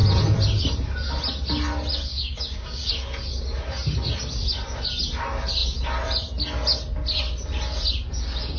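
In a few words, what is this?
bird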